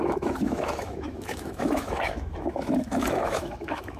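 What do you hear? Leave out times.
Hippopotamus chewing watermelon at close range.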